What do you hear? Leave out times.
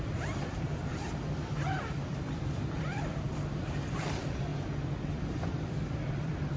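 Steady rushing background noise of a large hall with a constant low hum, and a few brief rustles of a nylon table cover being pulled back by hand, with faint distant voices.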